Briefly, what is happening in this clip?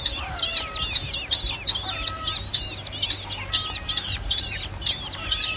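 Blackbird nestlings begging in the nest.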